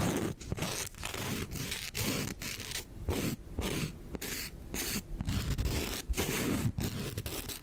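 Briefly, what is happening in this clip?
Nail file rasping across fingernails in repeated short back-and-forth strokes, a scratchy sound broken by brief pauses between strokes.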